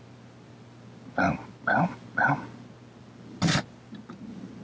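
A man's voice making three short wordless sounds in quick succession about a second in, then a single short, sharp noise a second later.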